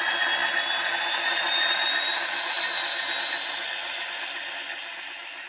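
N-scale model M62 diesel locomotive's DCC sound decoder playing the engine running sound through its tiny speaker, mixed with the model running on the track: a steady, hissy drone with a thin whine that slowly rises in pitch. It eases off slightly near the end as the locomotive moves away.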